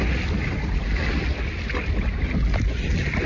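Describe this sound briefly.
Wind buffeting the microphone over water sloshing against a Pacer sailing dinghy's hull under way.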